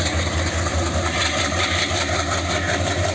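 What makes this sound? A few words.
diesel locomotive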